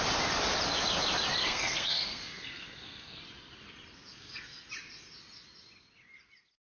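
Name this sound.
outdoor ambience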